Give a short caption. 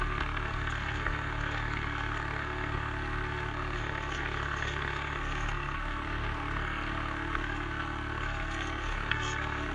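An RC model tug's drive motor humming steadily on board as the boat cruises, heard through a camera mounted on its deck.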